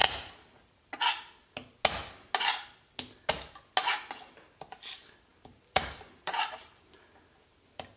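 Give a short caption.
Palm slapping the flat of a chef's knife to smash garlic cloves on a wooden cutting board.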